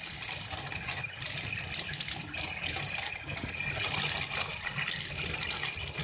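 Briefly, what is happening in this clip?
CL-260 3D printer's stepper motors whining as the head moves a ballpoint pen through a drawing, the tones starting, stopping and changing pitch with each move, with small ticks between moves.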